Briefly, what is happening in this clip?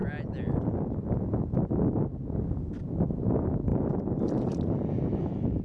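Heavy wind buffeting the microphone, a loud rumbling rush, with water splashing as a largemouth bass is grabbed and lifted out at the boat's side.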